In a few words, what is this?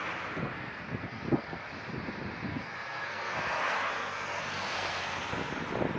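road traffic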